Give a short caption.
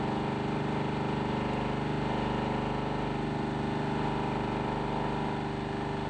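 Hydraulic press running with a steady pump hum as the ram presses down on an aerosol shaving gel can, with a few faint clicks.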